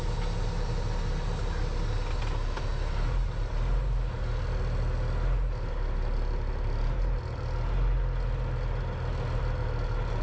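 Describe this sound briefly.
Peterbilt 379's Caterpillar diesel engine running with a steady low drone, heard from inside the truck cab.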